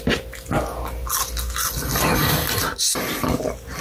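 Close-miked eating sounds: chewing and biting into fast food, heard as a string of short, faint crunches.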